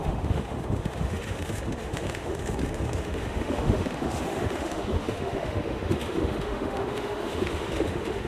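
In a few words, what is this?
fireworks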